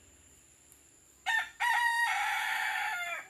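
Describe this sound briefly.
A rooster crowing.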